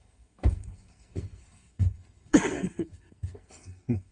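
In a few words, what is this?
cupboard lid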